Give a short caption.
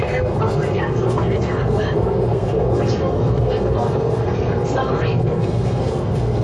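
Steady low rumble of a Taiwan High Speed Rail 700T train running at speed, heard inside the passenger car.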